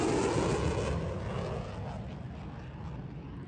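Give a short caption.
F-35A Lightning II jet flying past.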